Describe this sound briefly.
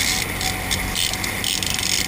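Small outboard trolling motor running steadily at low speed, under a hiss of wind and water, with a couple of faint ticks.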